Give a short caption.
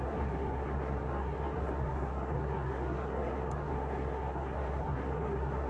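Cabin noise of an Airbus A319-111 in flight, heard from a window seat beside its CFM56 turbofan engine: a steady rushing of airflow and engine noise over a constant low hum, with no change.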